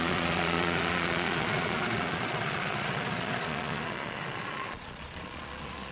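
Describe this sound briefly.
A JLG telehandler's diesel engine running under load as it lifts a heavy log off a flatbed trailer.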